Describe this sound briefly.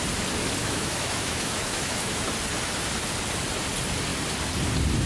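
Steady rain falling during a thunderstorm.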